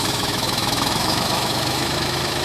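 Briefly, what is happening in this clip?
Farm tractor's diesel engine running under load as its front loader digs and lifts soil.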